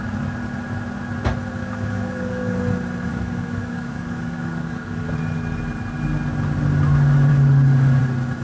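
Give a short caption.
E353 series electric train's IGBT-VVVF inverter and traction motors heard from inside a motor car as the train slows into a station: slowly falling inverter tones over a steady motor whine and rolling rumble.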